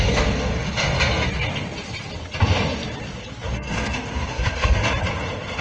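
Landslide rumble: earth, rock and building debris sliding down a hillside, a continuous deep noise that swells and fades irregularly.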